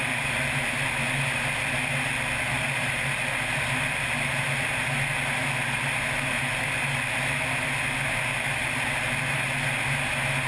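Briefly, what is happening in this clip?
Floatplane engine and propeller running steadily in flight, heard with a strong rush of wind over the outside-mounted camera.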